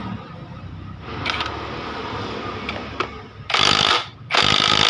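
Electric impact wrench hammering at a nut on a motorcycle engine's gear train during teardown: a short burst near the end, then a longer one. Before that come light clicks of tools and parts being handled.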